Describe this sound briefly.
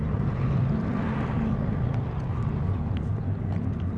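Wind buffeting the microphone: a loud, steady, fluttering low rumble that starts suddenly with a cut, with a few faint clicks over it.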